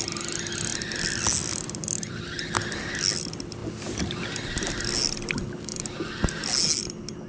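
Spinning reel being cranked steadily, its gears whirring with a steady hum and light rattling ticks as line is wound in after a strike on the squid jig.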